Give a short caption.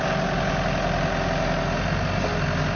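Skid steer engine idling steadily.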